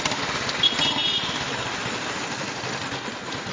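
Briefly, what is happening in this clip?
Royal Enfield Standard's single-cylinder engine running steadily close up, a dense, even run of exhaust beats.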